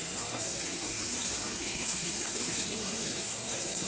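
Beef chapli kababs frying in a wide pan of oil: a steady sizzle with a few sharp clicks of the metal spatula on the pan, over a low street rumble.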